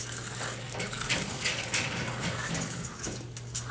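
A bunch of keys on a key ring jingling in a hand as short, irregular clinks and rustles, over a steady low hum.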